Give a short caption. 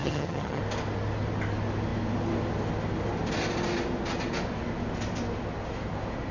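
Test train coaches rolling past, propelled from the rear by a Class 31 diesel locomotive, with the wheels clacking over rail joints.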